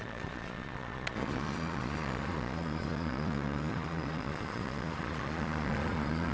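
Car driving with the sunroof open: steady road and wind noise, joined about a second in by a low steady engine hum.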